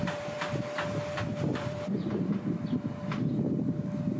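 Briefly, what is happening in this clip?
Outdoor wind rumbling on the microphone.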